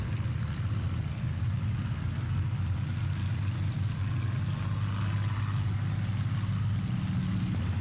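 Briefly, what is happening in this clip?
Boeing B-17 Flying Fortress's four Wright Cyclone radial engines running with a steady low, multi-toned drone.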